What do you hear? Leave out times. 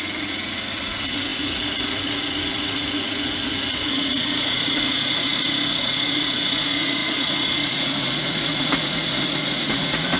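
Electric stand mixer's motor running steadily while kneading yeast dough for pizza.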